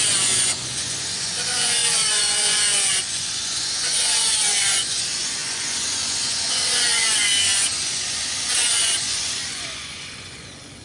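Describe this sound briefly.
Electric angle grinder cutting rusted sheet steel along a car's wheel arch in about a dozen short passes, its motor whine sagging in pitch as the disc bites and recovering between passes.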